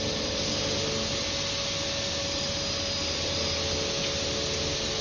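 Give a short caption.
Steady machine-shop drone from running machinery: a continuous hiss with a low hum and a few steady tones, with no cutting heard.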